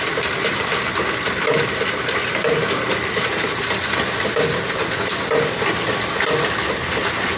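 Rain pattering steadily on a wet yard and patio, with a few louder single drops striking a hard surface at irregular intervals of about a second.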